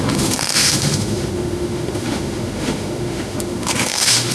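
Two bites into a slice of buttered toast with a lightly crisp outer crust, one a little under a second in and another near the end.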